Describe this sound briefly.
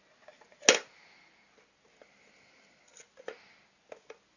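Small toy bins being picked up and handled by hand: scattered clicks and knocks.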